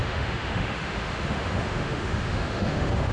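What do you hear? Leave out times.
Wind buffeting the microphone with a low rumble, over the steady wash of ocean surf breaking on the beach.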